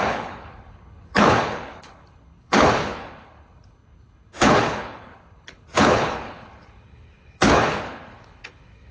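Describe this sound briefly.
Full-size semi-automatic pistol fired about twenty times on an indoor range, each shot a sharp crack with a short echoing tail. A quick string comes first.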